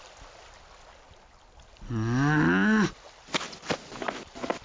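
A man's drawn-out wordless vocal groan, about a second long, rising in pitch and dropping at the end, followed by a few quick footsteps on pavement.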